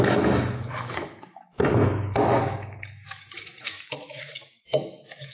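Automotive brake boosters handled on a wooden workbench: a heavy thunk with a short ring as one is set down about one and a half seconds in, then light metal clicks and clinks of calipers against the pushrod clevis, with one sharper knock near the end.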